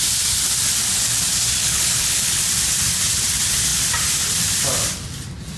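A swarm of about thirty small DASH six-legged robots scuttling across a hard concrete floor at once, their many tiny motors and legs merging into one dense, high hiss. It starts abruptly just after the start and cuts off all together about four and a half seconds in.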